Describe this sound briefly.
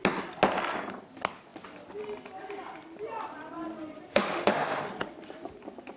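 Hand-pressed brogue perforating punch, three hole-punch tubes welded together, cutting through leather on a work table.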